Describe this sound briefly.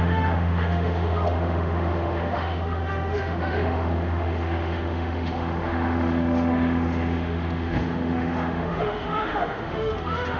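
A steady low mechanical hum runs throughout.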